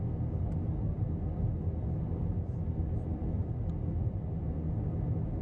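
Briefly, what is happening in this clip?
Steady, deep cabin noise of an Airbus A321 in flight: engine and airflow sound heard from inside the passenger cabin.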